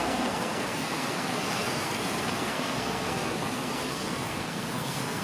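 Steady rushing outdoor background noise, with a few faint short high chirps scattered through it.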